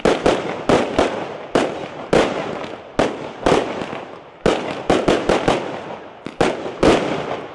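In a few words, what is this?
fireworks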